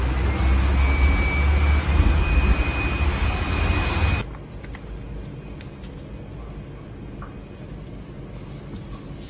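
Wood fire burning in the base of a clay tandoor: a loud, steady rushing noise with a deep rumble, which cuts off suddenly a little over three and a half seconds in. After that only faint handling clicks are left, from samsa dough being shaped by gloved hands.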